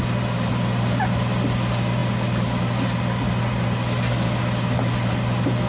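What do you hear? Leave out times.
Steady low hum of a high-powered electric fan running, with occasional faint clicks and small squeaks from puppies suckling.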